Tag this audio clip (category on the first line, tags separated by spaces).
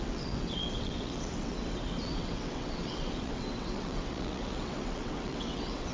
Soundscapes > Nature
nature natural-soundscape data-to-sound Dendrophone raspberry-pi alice-holt-forest sound-installation artistic-intervention field-recording modified-soundscape weather-data phenological-recording soundscape